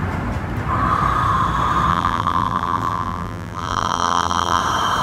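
A woman breathing out long and slowly onto a rose quartz crystal cupped in her hands at her lips, giving a breathy rush of air. About three seconds in there is a short pause, then another long breath.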